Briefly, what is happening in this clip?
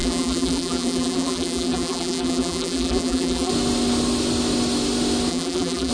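Vacuum tumbler running.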